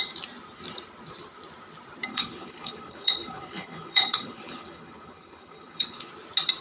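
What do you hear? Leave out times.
A metal spoon stirring chicken pieces in a glass bowl.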